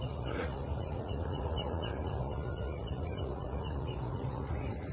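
Steady high-pitched chorus of insects trilling, with a low rumble of wind on the microphone underneath.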